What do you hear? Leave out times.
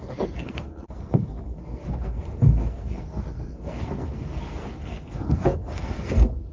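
Rustling, scraping and irregular soft knocks of hands working under a car's carpeted rear parcel shelf, pulling at the sound-deadening padding beneath it.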